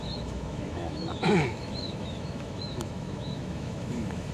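Small birds chirping in short repeated notes over a steady background hum, with one short loud cry falling in pitch about a second in.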